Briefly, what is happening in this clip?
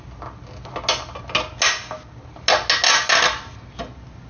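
Hand tools clicking and clinking on metal as the upper fuel-tank bolt of a motorcycle is loosened and drawn out.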